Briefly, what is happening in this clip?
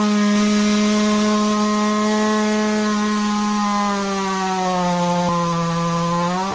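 Stihl 044 two-stroke chainsaw at full throttle cutting through the trunk, its pitch sagging and recovering under load, with the throttle let off and opened again several times.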